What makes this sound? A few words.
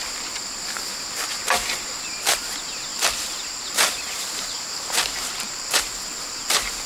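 hoe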